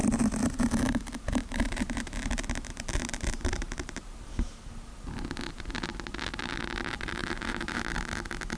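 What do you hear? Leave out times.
Long fingernails scratching and rubbing on a foam microphone windscreen right at the microphone, a dense crackling scratch.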